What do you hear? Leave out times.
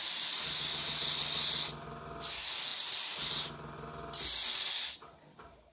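Airbrush spraying matte varnish in about nine short hissing bursts with pauses between, a steady low hum beneath the hiss.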